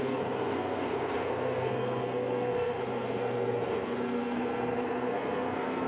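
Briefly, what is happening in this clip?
Motorcycle engine running steadily at cruising speed, its pitch drifting slowly up and down, under a constant rush of wind and road noise, as heard from on board a moving motorcycle.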